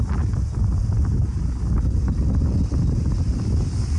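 Steady, loud wind buffeting the microphone on a Bajaj Pulsar 220 motorcycle riding at speed, with the bike's running and road noise underneath.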